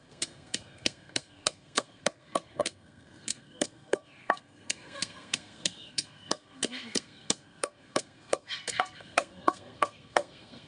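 Wooden pestle pounding garlic and dried chili in a wooden mortar: sharp, even knocks about four a second that stop near the end.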